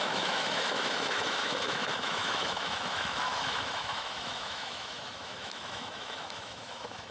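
Two sleds hissing as they slide over crusty snow, the scraping fading steadily as they move away.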